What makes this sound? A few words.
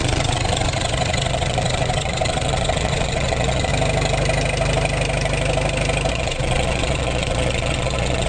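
tractor engine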